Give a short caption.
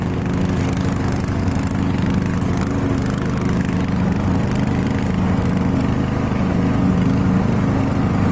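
Murray Select 17.5 hp riding mower engine running steadily while mowing grass.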